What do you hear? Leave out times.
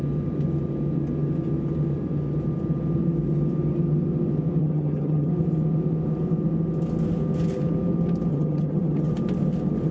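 Airbus A320 jet engines heard from inside the cabin.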